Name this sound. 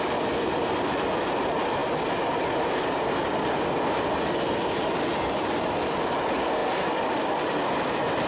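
freight train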